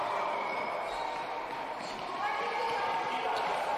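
Futsal ball being kicked and bouncing on a wooden sports-hall floor, with players and spectators calling out in the large hall.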